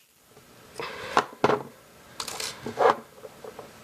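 Small wire cutters snipping through a thin metal eye pin, a short sharp snip at the very start, followed by a few light clicks and taps as the cut pin and the cutters are handled.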